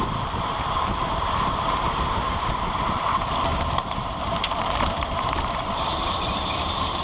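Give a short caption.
Steady rush of wind over a handlebar-mounted camera's microphone, with tyre and road noise from a road bike riding at speed in a group.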